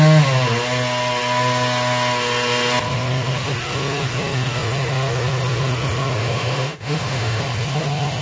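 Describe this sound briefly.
Chainsaw powerhead on an Alaskan chainsaw mill ripping a log lengthwise into slabs.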